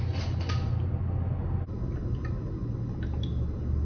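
Frozen gin poured in a thin stream over ice cubes in a tall glass: a faint liquid trickle with a few small clicks from the ice.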